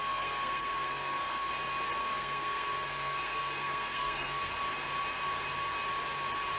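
Indoor cycling trainer whirring steadily under a hard, high-cadence effort, a constant whine over an even hiss.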